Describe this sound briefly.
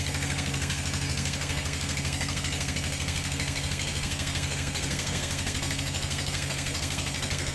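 Sawmill band saw cutting lengthwise through a large log: a loud, steady rasp of the blade in the wood over the even hum of the saw's drive.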